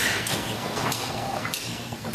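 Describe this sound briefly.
Irregular hammer blows and knocks on steel over a continuous din of shop noise, as in a steel fabrication shop.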